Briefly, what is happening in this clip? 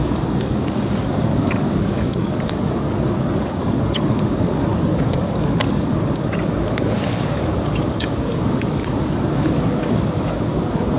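Wood campfire crackling.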